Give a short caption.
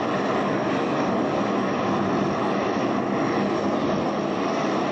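Lockheed C-130 Hercules taxiing on its four Allison T56 turboprops: a continuous, steady propeller-and-engine drone with a high whine riding over it, growing slightly louder later on.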